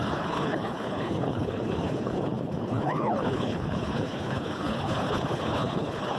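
Ocean surf washing onto the beach, with wind buffeting the microphone. About two and a half seconds in, a brief high cry rises and then falls.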